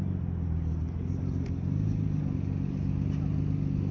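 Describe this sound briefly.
Engine and exhaust of a widebody Mitsubishi Lancer Evolution wagon as it rolls slowly past, a low steady drone whose pitch dips and rises slightly.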